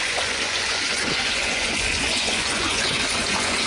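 Water trickling steadily into a fish pond, an even running hiss.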